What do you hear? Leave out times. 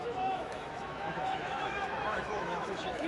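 Arena crowd noise: many voices shouting and chattering over one another.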